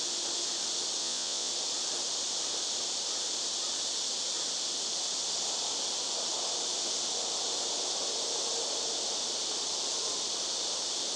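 Steady, high-pitched drone of an insect chorus, with faint, irregular scraping of a hand chisel cutting into a wooden cane stem.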